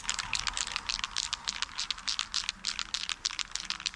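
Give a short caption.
Aerosol spray-paint can being shaken.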